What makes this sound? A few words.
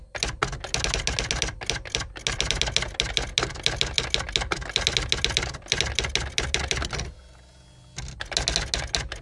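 typewriter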